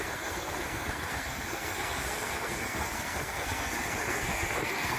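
Sea surf washing steadily against the shore, with wind buffeting the phone's microphone in a constant low rumble.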